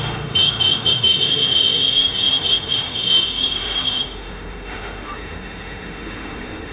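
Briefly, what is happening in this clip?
Loaded BTPN tank wagons of a freight train rolling past on jointed track, a steady rumble and clatter.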